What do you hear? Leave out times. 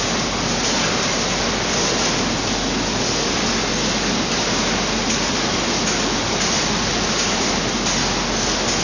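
Citrus packing-line machinery running: the conveyors and rollers of an orange grading machine make a loud, steady, unbroken mechanical noise with a low hum in it.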